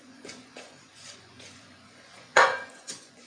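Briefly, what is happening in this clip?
Spoon knocking and scraping in a mixing bowl as flour is mixed with water into a dough.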